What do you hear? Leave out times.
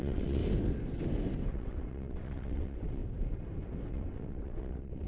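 Wind rushing over the microphone of a camera carried by a tandem paraglider in flight.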